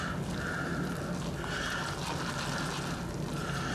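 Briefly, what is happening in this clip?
Metal spoon stirring instant noodles and a thick seasoning sauce in a disposable noodle cup.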